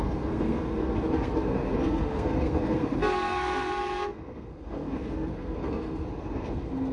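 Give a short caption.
Electric commuter train running at speed, heard from inside the carriage: a steady rumble of wheels on rail and car body.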